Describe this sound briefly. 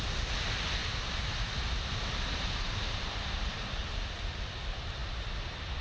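Lockheed C-5M Super Galaxy's four turbofan engines running as the aircraft taxis.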